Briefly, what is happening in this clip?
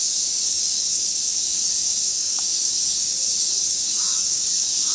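A dense chorus of summer insects, typical of cicadas, makes a steady high hiss.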